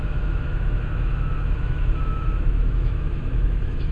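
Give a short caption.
Diesel engine of a rail-mounted tie crane running steadily, a low rumble, as the machine is positioned on the track.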